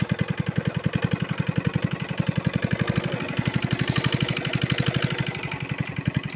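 Small engine running steadily with an even, rapid knock of about ten beats a second, easing off slightly near the end.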